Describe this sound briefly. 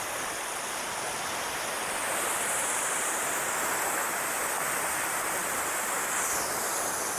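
Steady, even rush of a rain-swollen stream running in spate, fast muddy floodwater flowing through a drain channel after heavy rain.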